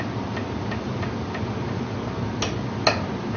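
Light, evenly spaced clicks, about three a second, then two sharper clicks about half a second apart near the end, the second the loudest: hands working clamps and a straight edge on a guitar neck clamped in a jig.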